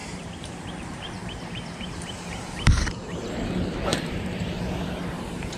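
Handling noise from a fishing rod and spinning reel: a loud knock about two and a half seconds in and a second sharp sound a little over a second later, over a steady low hum. In the first half a bird chirps rapidly, about three times a second.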